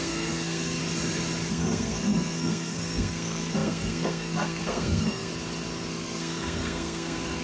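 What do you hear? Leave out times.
Electric pressure washer running, its motor and pump giving a steady hum under the hiss of the water jet spraying a concrete floor, with a few louder, uneven spells of spatter.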